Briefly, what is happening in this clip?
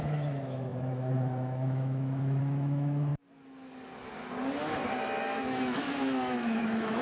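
Rally cars at full speed passing on a tarmac stage, the first a Ford Focus WRC with its turbocharged four-cylinder engine. The engines rev hard and drop in pitch at each gear change, with tyres squealing through the corner.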